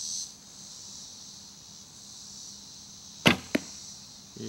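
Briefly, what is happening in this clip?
Three shots from a traditional bow. Each is a sharp snap of the string on release.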